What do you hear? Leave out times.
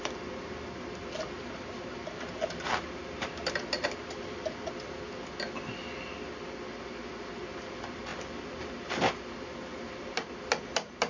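Hammer striking a steel chisel driven under the old tile-covered top of a rusted metal electrical box, prying it loose.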